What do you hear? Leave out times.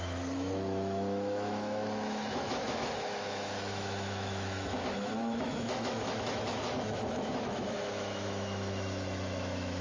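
Chevrolet Colorado's 3.6-litre V6, with tuned intake and modified exhaust, running hard on a chassis dynamometer: it revs up and drops back several times, with bursts of exhaust crackling and popping as the revs fall, from its pops-and-bangs ("popcorn") tune.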